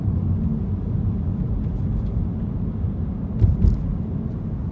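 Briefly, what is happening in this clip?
A car driving, heard as a steady low rumble of engine and road noise, with a dozen short knocks or clicks scattered through it.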